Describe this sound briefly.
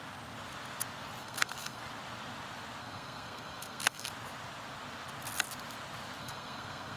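Knife chopping a yam on a thin plastic cutting board: about five sharp, irregular knocks of the blade striking the board. Under them, the steady rush of a river.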